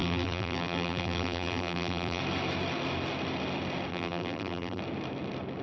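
The closing sustained wash of a heavy rock track: dense distorted noise over a held low note, slowly fading down.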